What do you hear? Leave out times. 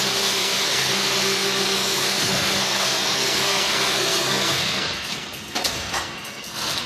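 GTW 4-12 automatic stirrup bending machine for deformed rebar running: a steady machine hum and whir as it feeds and bends bar.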